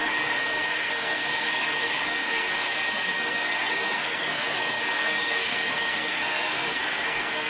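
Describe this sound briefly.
Filter Queen canister vacuum cleaner running steadily, an even motor drone with a steady high whine over it, and a couple of sharp knocks as the hose nozzle bumps about.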